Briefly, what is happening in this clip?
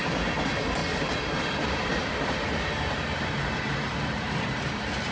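Freight cars of a long mixed manifest train (boxcars, tank car, gondolas) rolling past.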